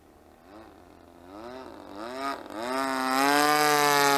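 Single-cylinder two-stroke gasoline engine of a Sbach 342 RC aerobatic plane (DLE 20cc, running a chainsaw carburettor) in flight. Its pitch swings up and down a few times with the throttle, then it grows steadily louder as the plane passes low and close, loudest near the end.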